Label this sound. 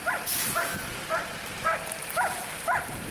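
dog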